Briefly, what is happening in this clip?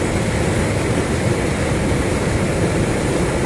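Fast mountain stream rushing over boulders in white-water rapids: a steady, loud rush of water.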